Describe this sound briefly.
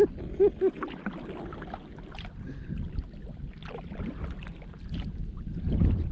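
Wind buffeting the microphone on a kayak's bow.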